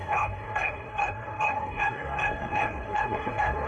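A short honking note at the same pitch each time, repeated about two and a half times a second, over the hubbub of a crowd.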